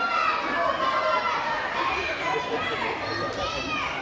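Crowd chatter: many people talking at once with children's voices among them, no single voice standing out.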